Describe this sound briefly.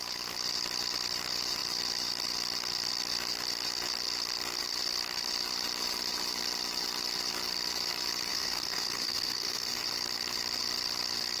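Small DC hobby motor spinning a propeller on a homemade toy airplane: a steady high whine.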